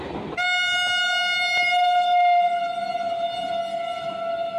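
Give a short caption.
Horn of a passing express train's locomotive.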